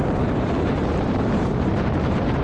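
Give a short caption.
Steady wind rush over the camera microphone on a moving motorcycle, with the bike's engine and road noise mixed in beneath it.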